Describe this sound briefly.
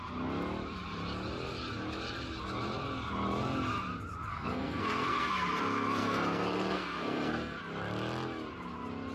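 A car doing donuts.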